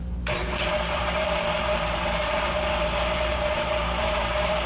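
Van Norman 777 boring bar's motor switching on about half a second in, then running steadily with a constant whine as its cutter head spins in the engine cylinder.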